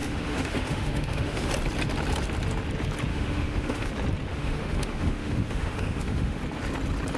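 Wind buffeting the microphone of a mountain bike's onboard camera during a ride on a dirt trail, with a steady low rumble from the tyres and frequent small rattles and clicks from the bike over the rough ground.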